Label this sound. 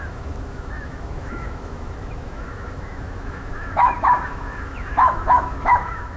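animal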